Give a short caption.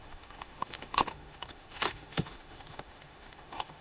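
A scattered series of about seven sharp clicks and knocks.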